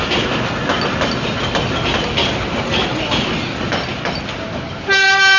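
Vintage IRT Lo-V subway cars running through an elevated station without stopping: a steady wheel rumble with scattered clicks over the rail joints. About four and a half seconds in, a train horn sounds once, briefly, and the rumble then fades.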